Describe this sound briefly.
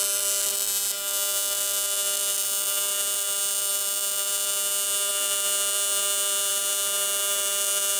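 Welding arc on the aluminum transmission stub.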